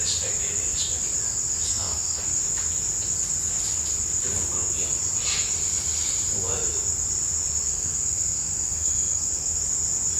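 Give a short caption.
Crickets chirring in a steady, unbroken high-pitched drone.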